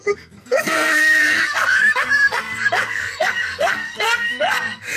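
A person laughing in a long run of short ha's, about two or three a second, starting about a second in.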